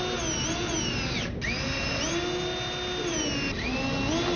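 Cordless drill driving screws through a pre-drilled stainless steel band, its motor whining in runs. It stops briefly about one and a half seconds in, runs again and winds down, then gives a few short spurts before cutting off at the end.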